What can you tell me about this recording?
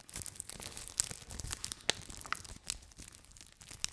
Sound effects > Objects / House appliances
Sound of a small fireplace/hearth. Fire just started in a not too big room. Created as foley for a podcast about a medieval story. Recorded by a Zoom H6 in a medium size room with lots of different kinds of paper and bubble plastic. Nice and cosy fire. Enjoy :-)